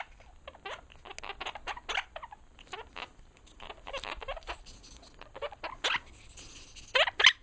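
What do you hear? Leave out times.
Two Quaker parrots (monk parakeets) giving rapid, repeated short chirps and squawks: alarm calls from birds upset by a camera held close.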